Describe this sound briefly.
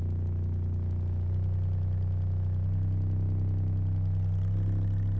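Skar 18-inch and Toro 15- and 12-inch car subwoofers playing a loud bass test tone, heard from inside the car. The deep hum holds steady and steps up in pitch a few times.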